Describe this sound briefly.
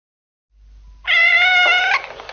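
A domestic cat meowing.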